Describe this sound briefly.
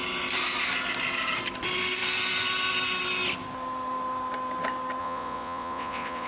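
Micro linear actuators driving a 3D-printed DRS wing linkage: five runs of electric motor whine.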